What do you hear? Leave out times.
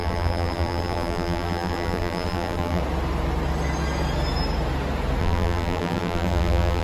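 Diesel engines of the Aru Ressha, a tourist train built from rebuilt KiHa 47 diesel railcars, running at the platform as a steady low rumble.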